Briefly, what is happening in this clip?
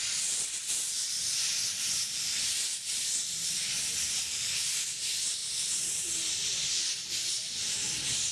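Steam saddle tank locomotive with a steady hiss of steam while standing.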